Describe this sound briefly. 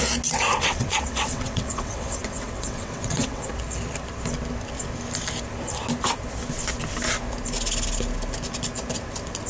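Hands and small tools working on a tablet during a screen replacement: irregular scraping, light clicks and taps of plastic and glass parts, coming in short clusters with quieter pauses between.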